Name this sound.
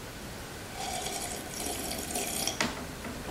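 sipping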